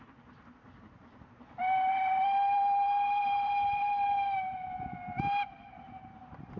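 Steam locomotive whistle: one long blast of about three seconds that sags in pitch as it fades, then a short sharp toot about a second later, over wind noise on the microphone.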